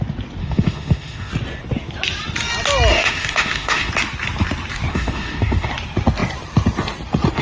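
Hoofbeats of a bay show-jumping mare cantering on sand arena footing, a soft uneven patter. About two and a half seconds in come a brief pitched voice-like sound and a quick run of sharp clicks, about three a second, the loudest sounds here.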